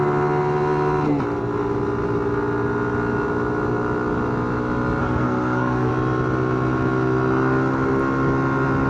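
Small 50cc Dax minibike engine running steadily under way. Its note drops briefly about a second in, then holds steady again.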